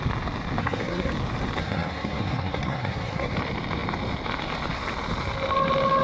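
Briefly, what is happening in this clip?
Riding noise of a plus-tyre Scott E-Genius e-mountain bike: tyres rolling and crunching over a gravel path, with wind rush on the microphone.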